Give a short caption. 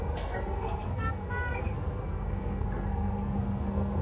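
Inside a Palembang LRT electric train under way: steady running noise of wheels on rail with a constant low hum.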